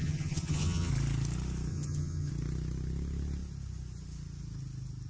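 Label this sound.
motorcycle engine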